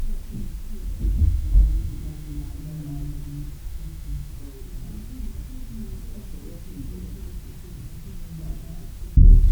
Unnamed Road, Malton, UK - Ill hold it ... you hit it ...
I'll hold it ... you hit it ... roofers retiling a house ... lavalier mics clipped to sandwich box in stairwell ...